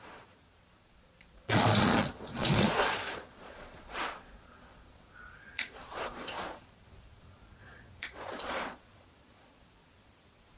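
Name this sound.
scissors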